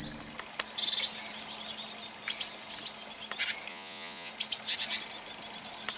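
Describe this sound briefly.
Great tit nestlings begging inside the nest box.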